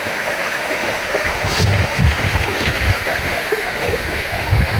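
Creek water running, a steady rushing, with irregular low rumbling from about one and a half seconds in.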